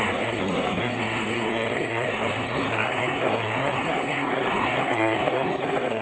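Two Westland Lynx helicopters in low display flight, their rotors and turboshaft engines making a loud, steady noise.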